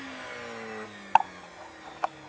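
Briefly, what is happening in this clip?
Router in a router table starting and spinning up to a steady high whine, with a shop vacuum on the dust hose running alongside.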